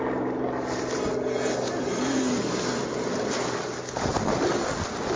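A steady engine drone that cuts off suddenly about four seconds in, followed by rough wind noise on the microphone.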